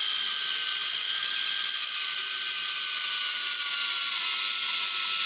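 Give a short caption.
Homemade bandsaw built from a DeWalt circular saw, its universal motor fed about 140 V from a transformer to slow the blade.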